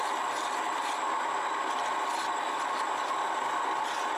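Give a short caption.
Electric countertop grain mill in a wooden housing, running steadily and grinding grain into flour.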